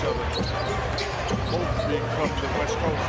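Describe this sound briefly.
A basketball being dribbled on a hardwood court during play, with short repeated bounces over steady arena noise.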